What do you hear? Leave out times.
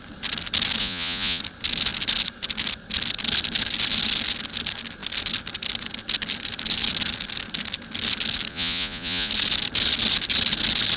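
Wind rushing over the microphone of a moving motorcycle, with its engine running steadily underneath at a constant cruising pace.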